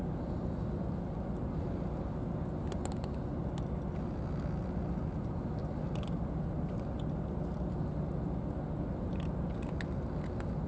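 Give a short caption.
Two cats crunching dry kibble from a ceramic bowl: scattered short, sharp crunches and clicks over a steady low rumble that is the loudest thing throughout.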